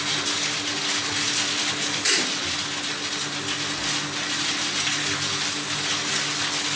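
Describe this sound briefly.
Whirlpool bathtub with its jets running: a steady rush of churning water over a low, even hum from the jet pump.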